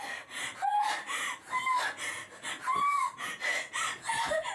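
A woman's voice in a string of short, high-pitched cries, each rising and falling, several in a row at about one a second.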